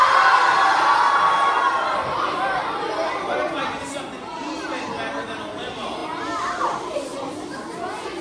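A large crowd of children shouting together, loudest for the first couple of seconds and then settling into a mix of excited chatter.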